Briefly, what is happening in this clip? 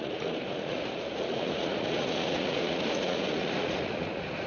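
Mountain bike riding fast on a dirt singletrack.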